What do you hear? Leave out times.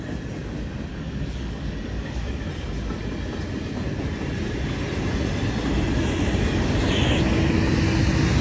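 Freight train cars rolling past close by: a steady rumble and clatter of steel wheels on the rails.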